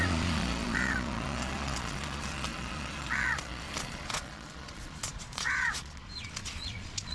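Crows cawing: five single caws, a couple of seconds apart. Sharp clicks and scrapes of a knife scaling a fish on a wooden block fall in the second half.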